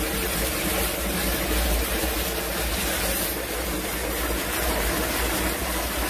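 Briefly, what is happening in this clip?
Storm water pouring from a drain pipe and splashing into a sump basin in heavy rain.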